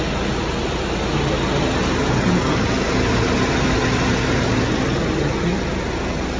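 A 2017 BMW 530i's engine idling with a fan running, a steady hum under an even rush of air, as the engine warms up after a coolant expansion tank replacement.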